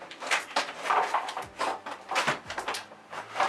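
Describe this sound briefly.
Leftover packing tape being peeled off the plastic liner inside a new mini fridge: a dense run of irregular crackles and clicks.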